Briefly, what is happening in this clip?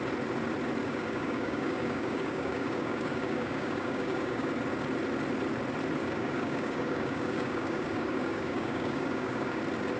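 Heavy diesel truck engine idling steadily.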